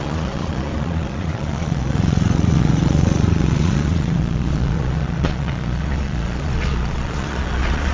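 Road traffic passing close by: a vehicle's engine rumble swells about two seconds in and fades, followed later by a steady low engine drone.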